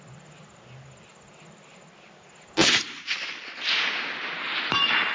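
A single rifle shot about two seconds in, followed about two seconds later by a short metallic ring from a steel gong struck downrange at about 500 m.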